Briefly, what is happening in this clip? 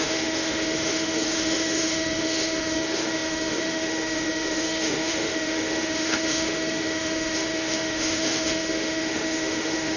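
Vacuum cleaner running on a hose with a crevice tool, sucking dust and hair out of a vacuum's cleaner head and brushroll.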